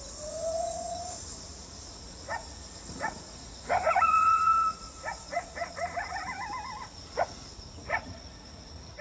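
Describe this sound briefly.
Steady high-pitched chorus of night insects.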